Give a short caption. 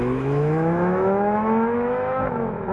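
A sports car's engine accelerating hard, its pitch climbing steadily.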